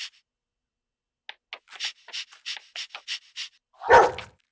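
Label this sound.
dog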